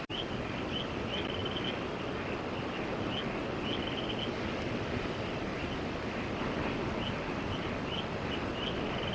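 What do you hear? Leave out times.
Steady rush of surf and wind, with frogs giving short chirping calls over and over throughout.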